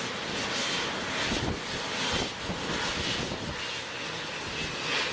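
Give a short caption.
Boeing 777-200LR's General Electric GE90 turbofan engines running at taxi idle as the airliner rolls slowly onto its stand: a steady jet whine with a high-pitched tone over a broad rush.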